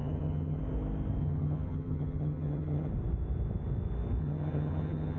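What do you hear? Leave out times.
Honda ST1300's V4 engine under way as the motorcycle accelerates.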